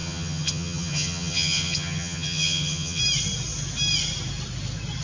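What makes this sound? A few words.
animal call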